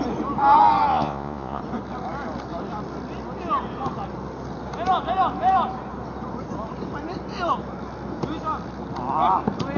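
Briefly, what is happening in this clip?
Soccer players' shouts and calls carrying across the field over a steady low background hum.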